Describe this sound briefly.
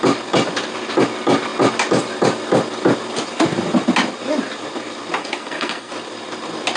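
Hand work inside a breaker panel.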